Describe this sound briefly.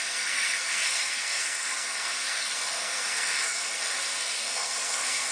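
Handheld sandblasting gun blasting abrasive media onto a rusty fender flange.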